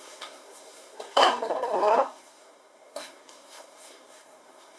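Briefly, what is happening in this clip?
Kitchen dishes and metal utensils clattering.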